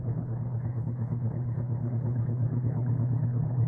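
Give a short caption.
Radio-controlled model airplane's motor running steadily, growing louder as the plane comes in low toward the listener.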